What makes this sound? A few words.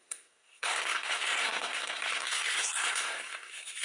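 bubble wrap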